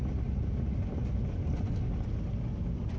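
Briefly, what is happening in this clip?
Four-wheel-drive vehicle driving on a gravel road, heard from inside the cabin: a steady, loud low rumble of tyres on gravel and engine.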